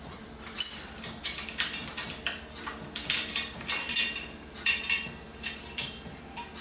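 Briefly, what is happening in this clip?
Metal frame parts of a flat-pack kitchen storage cart being handled and fitted together by hand: scattered clicks and clinks of metal on metal.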